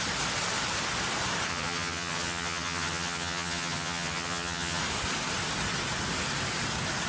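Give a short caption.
Hailstorm: hail and heavy rain driven by strong wind, pelting grass and tree leaves as a loud, steady, dense hiss.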